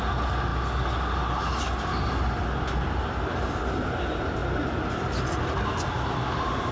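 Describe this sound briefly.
Steady running noise heard inside an Airport Railroad all-stop commuter train at speed: a low rumble of wheels on rail, with a few faint ticks.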